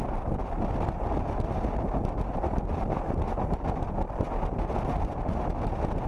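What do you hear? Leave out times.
Steady wind rumble on the microphone of a camera mounted outside a moving 2004 Chevrolet Monte Carlo, with the car's road and running noise underneath.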